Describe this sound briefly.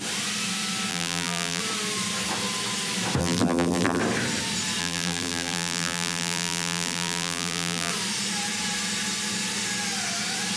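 Welding arc crackling and hissing in long steady runs.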